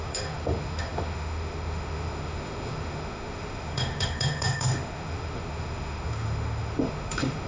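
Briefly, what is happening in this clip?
Metal spoon and fork clinking and scraping against a glass mixing bowl as butter is worked into a dry ingredient.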